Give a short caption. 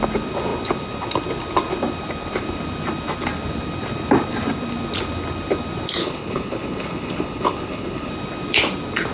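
Close-miked chewing of a cracker spread with guava jam.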